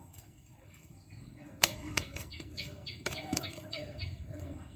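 Blade cutting a tilapia: one sharp click, then a quick run of about seven short strokes, roughly three a second.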